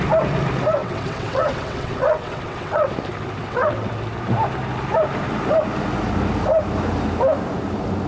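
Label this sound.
dog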